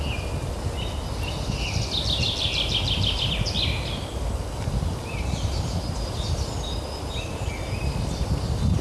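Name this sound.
songbird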